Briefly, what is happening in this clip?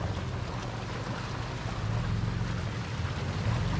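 An off-road 4x4's engine running with a steady low hum, under an even rushing noise.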